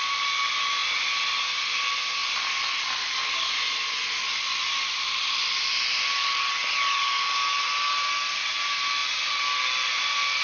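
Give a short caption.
Small electric motors and rotor blades of a Silverlit RC toy helicopter whining steadily in flight, a high, even buzzing tone that wavers only slightly.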